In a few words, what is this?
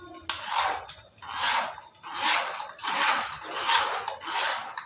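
strainer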